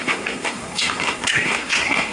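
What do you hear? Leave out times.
A person slurping thick wheat noodles and soup in several long, loud sucks.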